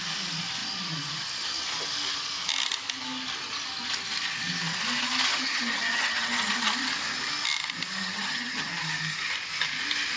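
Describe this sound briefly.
Battery-powered Tomy Plarail toy trains running on plastic track: a steady whir of small gear motors with scattered clicks and clatter of wheels over the track joints.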